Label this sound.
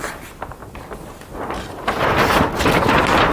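paper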